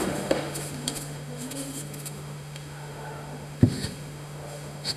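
Hard plastic water-pump impeller knocking against a tabletop as it is handled: one sharp knock at the start, then two lighter knocks about four and five seconds in.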